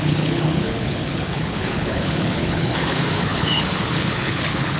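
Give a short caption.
Heavy city road traffic: a steady wash of car and motorbike engines and tyre noise.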